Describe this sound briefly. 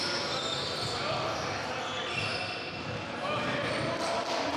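A basketball bouncing on a hardwood gym floor during a pickup game, with players' indistinct voices in the echoing hall.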